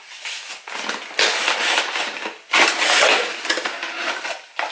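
Cardboard shipping box being handled and opened: a sharp knock at the start, then two longer stretches of crackling, scraping cardboard.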